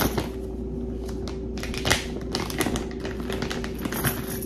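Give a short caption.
Metal jewelry pieces clinking and jingling against each other as they are handled and picked out of a bag, in irregular small clicks.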